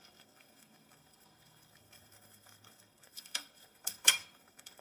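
A few sharp knocks and clatters of a wooden spatula and a spice bottle being handled at an earthenware cooking pot, starting about three and a half seconds in, the loudest a little after four seconds, over a faint low hum.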